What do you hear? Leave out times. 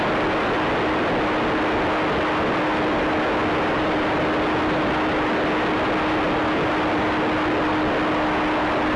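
Electric motor and propeller of a flying-wing RC model, heard from a camera on board.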